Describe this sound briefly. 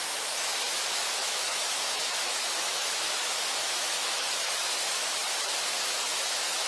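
River water rushing steadily: an even hiss without breaks.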